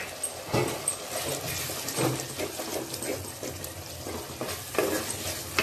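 Wooden spatula stirring and scraping shallots, tomatoes and freshly added ginger-garlic paste in a clay pot, with several short scrapes against the pot over a steady sizzle of frying in oil.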